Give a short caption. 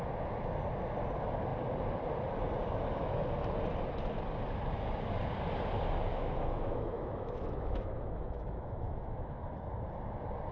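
City street traffic noise over a steady low rumble.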